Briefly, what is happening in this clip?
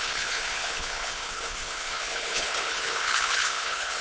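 DeWalt 20V Max cordless hedge trimmer (DCHT820B) running steadily with a constant electric hum, its reciprocating blades clipping through shrub branches with a stream of crackling snaps.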